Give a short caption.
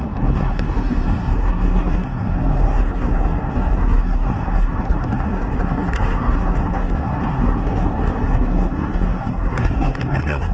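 Velomobile rolling fast along an asphalt bike path: a steady low rumble of tyres on the road with a faint hum, heard from inside the fairing.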